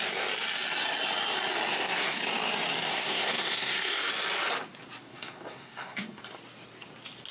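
A sheet of Anita's vellum (translucent paper) being torn by hand: a steady rasping rip that lasts nearly five seconds and stops abruptly, followed by a few faint paper ticks.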